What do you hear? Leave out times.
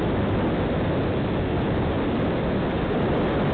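Electric motor and propeller of a FunCub radio-controlled model plane running steadily in flight, mixed with rushing airflow, heard loud and close from a camera mounted on the plane.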